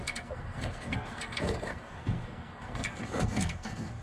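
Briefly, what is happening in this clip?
Irregular knocks, clicks and scraping as an exhaust fan's duct pipe is handled and fitted into place by hand.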